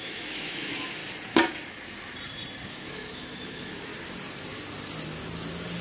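Steady outdoor background noise with one sharp knock about a second in, and a faint low hum near the end.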